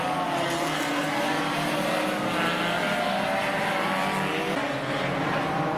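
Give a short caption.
Several banger racing car engines revving and running together, their pitches rising and falling as the cars accelerate and lift off, over steady tyre and track noise.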